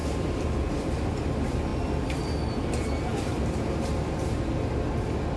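Car ferry under way, heard on board: a steady low engine rumble with a faint steady hum above it.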